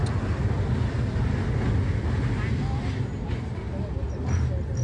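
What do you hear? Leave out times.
Train running over a steel truss bridge, heard through an open carriage window: a loud, steady rumble of wheels on the rails and bridge with wind on the microphone.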